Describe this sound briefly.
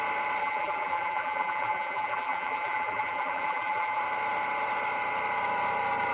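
Yamaha Ténéré 700's parallel-twin engine running at a steady speed on the move.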